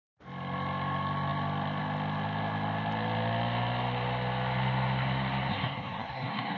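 A motor scooter's small engine running steadily as it rides along the street. The sound cuts in suddenly about half a second in.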